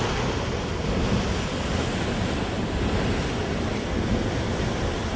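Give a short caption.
Waves washing against shoreline rocks, with wind buffeting the microphone: a steady, loud rushing noise.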